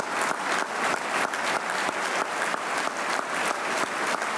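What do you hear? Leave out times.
Large audience applauding.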